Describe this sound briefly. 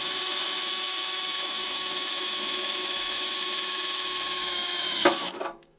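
Cordless drill drilling a hole through thin sheet-metal stove panel.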